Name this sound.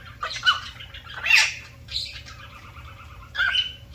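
cockatiel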